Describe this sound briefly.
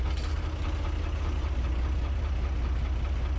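UTB 445 tractor's diesel engine idling steadily, heard from inside the cab.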